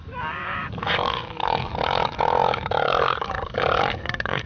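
Southern elephant seals calling: from about a second in, a run of loud, pulsing calls in several separate bouts.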